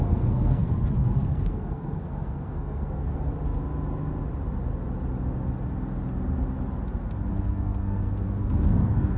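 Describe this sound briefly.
Car driving on a highway, heard from inside the cabin: a steady low rumble of engine and tyres on the road.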